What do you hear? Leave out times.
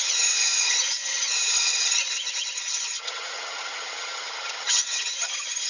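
Mini lathe running and turning a taper on an aluminum part with a carbide tool: a steady motor-and-gear whine with the cutting noise on top.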